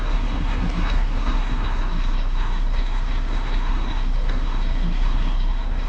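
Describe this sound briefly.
Semi truck's diesel engine running steadily at low speed, heard from inside the cab, as the tractor-trailer is slowly backed up.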